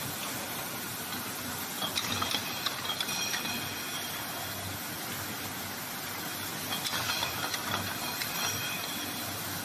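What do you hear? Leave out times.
Automatic glass bottle brushing and washing machine running steadily, with irregular clattering at times.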